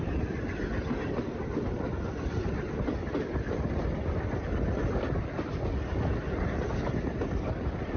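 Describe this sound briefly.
Steam-hauled railway carriages running along the line, wheels clicking over the rail joints over a steady rumble.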